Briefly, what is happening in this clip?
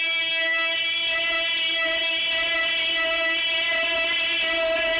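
A man's voice holding one long, steady sung note in a chanted Shia majlis recitation, the pitch unwavering with no break for breath.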